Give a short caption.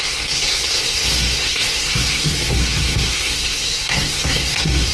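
Marinated beef strips sizzling in a smoking-hot oiled pan, searing. The sizzle starts suddenly as the meat goes in and holds steady, with occasional sharp clicks and taps as the pieces are spread out.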